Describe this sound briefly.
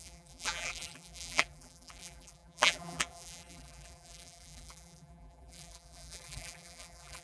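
A metal spoon scraping and clinking in an enamel pan of stew.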